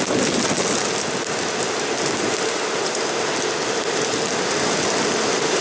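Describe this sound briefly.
Blizzard wind driving snow across a street: a steady hiss.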